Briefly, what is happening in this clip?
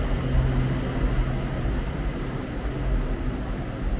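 An engine running.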